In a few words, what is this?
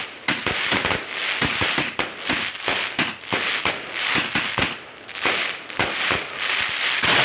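fireworks cake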